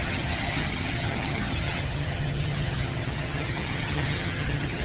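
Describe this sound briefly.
City street traffic on wet roads: engines running and tyres passing.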